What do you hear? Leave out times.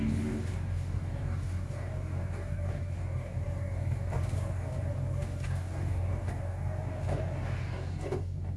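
A truck's diesel engine running in a steady low drone, heard from inside the cab while driving, with a few faint knocks and rattles.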